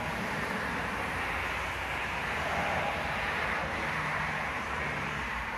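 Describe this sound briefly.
Low rolling thunder.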